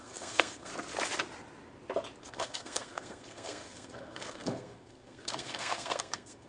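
Cushions and other stored household items being shifted by hand: scattered rustles and light knocks, irregular and fairly quiet.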